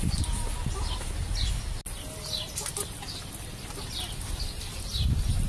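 Outdoor ambience of birds chirping: short, high, falling chirps repeating every second or so, with low rumbles and handling thumps near the start and end.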